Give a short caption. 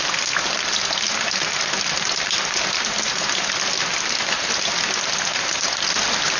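Steady rain falling on a surface: an even hiss scattered with many small, sharp drop ticks.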